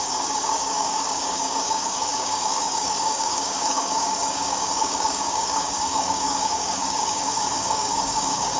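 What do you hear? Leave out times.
Spinning wheel whirring steadily, with a constant mid-pitched hum and hiss.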